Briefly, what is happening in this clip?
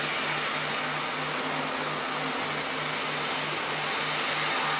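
The HS 655 spindle head of a five-axis CNC router milling an aluminium extrusion. It makes a steady, loud cutting and spindle noise.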